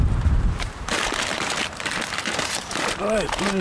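Plastic grocery bags and food packaging crinkling and rustling as shopping is handled, in quick crackly bursts, after a brief low rumble at the start. A voice comes in near the end.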